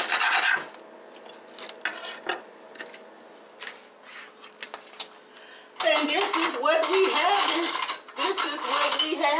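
Serving utensils and a knife clinking and scraping against a metal baking pan and dinner plates as food is dished up, with scattered light clinks. From about six seconds in, voices talk in the background.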